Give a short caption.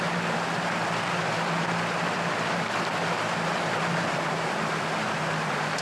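Small motorboat under way: a steady engine hum under the rush of water and wind from the boat's run over the sea.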